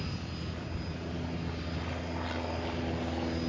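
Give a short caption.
Gulfstream G650's twin Rolls-Royce BR725 turbofans at taxi power: a steady high whine over a low rumble.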